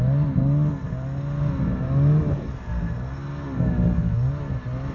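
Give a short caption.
Snowmobile engine running under varying throttle while riding through deep powder.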